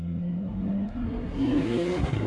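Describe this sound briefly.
Single-turbo BMW 335i's N54 inline-six pulling hard through the gears.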